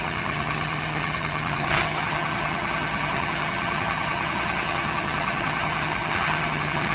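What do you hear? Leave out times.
Swaraj 744 FE tractor's three-cylinder diesel engine running steadily while the attached backhoe arm is worked.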